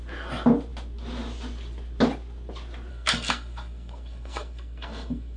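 A handful of short knocks and clicks over a steady low hum. The loudest comes about a second in, two more fall close together past the middle, and a few fainter ones follow.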